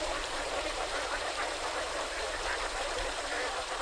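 A large flock of domestic ducks quacking steadily, many calls overlapping into a continuous chatter.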